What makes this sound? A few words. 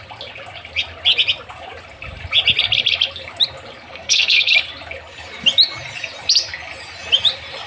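songbird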